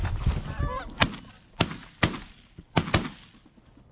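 Goose honks, then a volley of six shotgun shots fired at the geese, unevenly spaced, two of them in quick succession.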